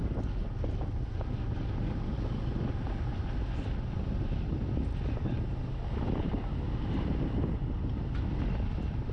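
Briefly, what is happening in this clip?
Wind rushing on the microphone of a moving motorcycle, a steady heavy rumble with the engine running beneath it.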